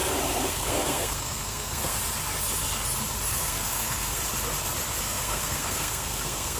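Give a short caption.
High-pressure water jet hissing steadily as it blasts caked mud off a vehicle's wheel arch, over the constant low running of the pressure washer's pump motor.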